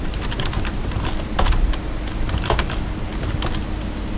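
Computer keyboard typing: a run of irregular keystroke clicks, with two louder strokes about one and a half seconds in and just under three seconds in.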